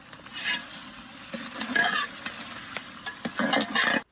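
A ladle stirring and scraping chicken korma in a large metal cooking pot, with the food sizzling as it fries, while the freshly added ginger-garlic paste is mixed in. The stirring strokes come unevenly and bunch up near the end before the sound cuts off abruptly.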